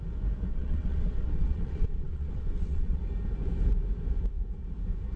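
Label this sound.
freight train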